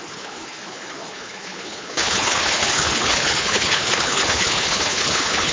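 Steady rush of flowing creek water, cutting suddenly about one and a half seconds in to a much louder, even rush of a small waterfall pouring over rocks.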